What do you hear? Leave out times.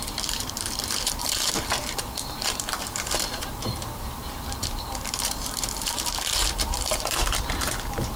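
Foil packs of 2022-23 Upper Deck Allure hockey cards being torn open and crinkled by hand, faint, in short scattered bursts of tearing and rustling.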